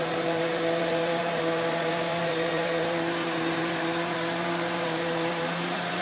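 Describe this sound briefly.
Steady whirring machine hum with hiss, like a running fan or blower motor, holding several even tones without a break.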